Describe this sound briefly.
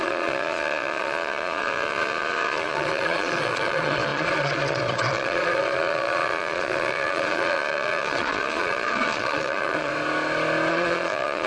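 Citroën C2 rally car's engine heard from inside the cabin, driven hard on a special stage. The pitch climbs steeply and drops back again and again as the driver runs up through the gears and lifts off for corners, over steady road and cabin noise.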